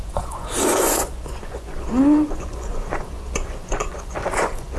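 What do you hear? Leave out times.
Close-miked eating of spicy stir-fried noodles and fried sweet and sour pork: steady chewing with small clicks of chopsticks on a wooden bowl, broken by five louder slurps of noodles.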